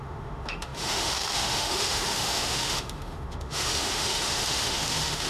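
Safescan banknote counter running a stack of bills through its feed, in two runs of about two seconds each with a short pause between, each starting and stopping suddenly.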